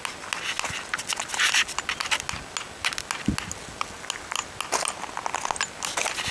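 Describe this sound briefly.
Small rock hammer tapping on slabs of rock.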